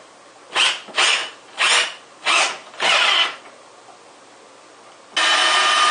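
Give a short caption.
Cordless drill running into pine wood.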